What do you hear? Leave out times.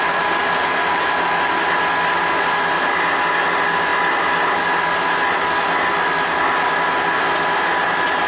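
Loud, unbroken construction machinery noise heard indoors through the building, nearly 90 dBA (against a permitted 45 dBA), a steady rushing hiss with a constant high whine over it.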